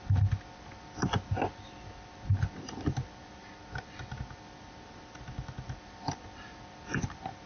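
Computer keyboard keys being tapped in short irregular bursts, with a few low thuds among them and one sharper, louder click about seven seconds in.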